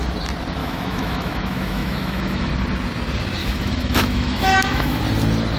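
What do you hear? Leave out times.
Steady background traffic rumble.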